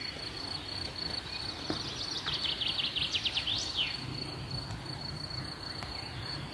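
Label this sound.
insects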